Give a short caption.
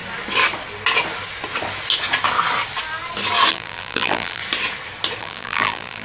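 Metal spoon stirring prawns being sautéed in oil in a clay pot, with irregular scrapes and clinks of the spoon against the pot over a light sizzle.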